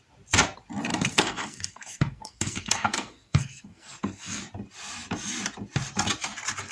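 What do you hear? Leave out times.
Hands handling parts inside an open Epson XP-2100 inkjet printer at the print head carriage: irregular small plastic clicks, scrapes and rustles.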